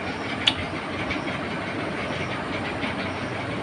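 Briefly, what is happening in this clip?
Steady rushing background noise.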